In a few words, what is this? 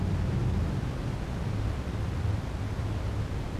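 recording hiss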